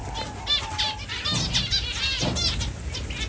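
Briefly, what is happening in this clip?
Aviary doves cooing in runs of short, low, repeated notes.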